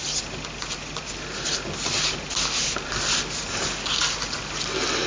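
A string of short, faint rustles and scrapes of card stock being slid and turned on a work mat by hand.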